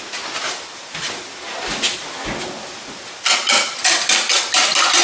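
A few faint light clinks, then about three and a half seconds in, rapid clattering of a custard batter of eggs, evaporated milk and water being whisked in a bowl, about five strokes a second.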